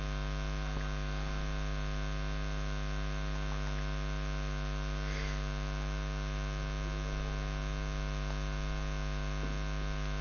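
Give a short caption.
Steady electrical mains hum, a low tone with evenly spaced overtones. Faint short ticks of a marker pen writing on a whiteboard come through it now and then.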